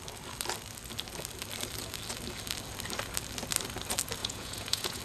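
Pork belly sizzling on a grill, fat crackling with irregular small pops.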